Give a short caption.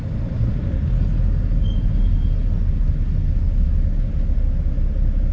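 Vehicle engine and road noise heard from inside the cabin while driving slowly through town: a steady low rumble.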